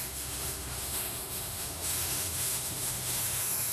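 Steady, even rushing noise of wind buffeting the microphone, with the rustle of a small dog running through a thick layer of dry fallen leaves.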